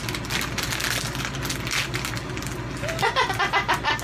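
Plastic snack wrapper crinkling in a series of small crackles as a package is handled. About three seconds in, a person's voice comes in with quick pitched sounds.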